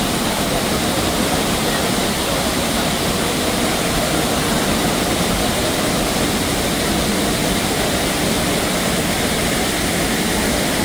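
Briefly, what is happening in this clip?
Steady rush of water falling into a pond from an indoor garden water feature.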